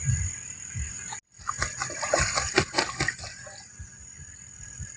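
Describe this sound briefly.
Domestic geese splashing and bathing in a shallow stream.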